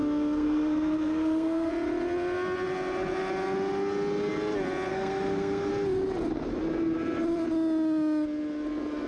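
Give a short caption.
Suzuki GSX-R 750 K7's inline-four engine running at high revs, heard from on board at track speed over wind rush. Its pitch rises and falls through the corners.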